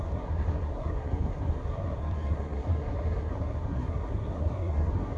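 Car cabin noise in heavy rain: a steady low rumble with a hiss of rain on the roof and windshield, and a few faint drips or ticks.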